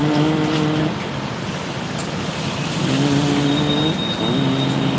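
Motor vehicle engines running and revving on a nearby road, in a few spells of about a second each, with the pitch rising and falling.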